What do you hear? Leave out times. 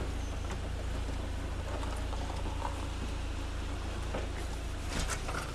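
Scrap metal being handled and loaded onto a truck.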